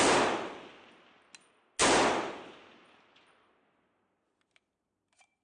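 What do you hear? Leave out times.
MAS 49/56 semi-automatic rifle firing 7.5×54mm rounds.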